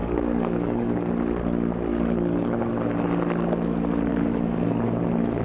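Two AH-64D Apache attack helicopters flying past overhead. Their rotors and turbines make a loud, steady drone of several low tones, whose pitch shifts slightly as they move.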